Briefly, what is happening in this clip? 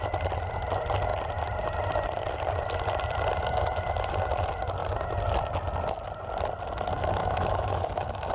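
Evolve Carbon GT electric skateboard's belt-drive motors whining steadily as it rides across grass.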